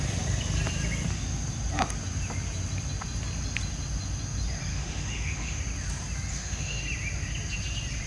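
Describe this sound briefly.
Outdoor ambience: a steady high-pitched insect drone over a low rumble.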